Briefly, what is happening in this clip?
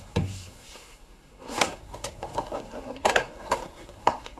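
Rustling and crinkling of folded plastic and cloth carrier bags being handled and taken out of a wooden drawer, with scattered light knocks and clicks of things set against the drawer.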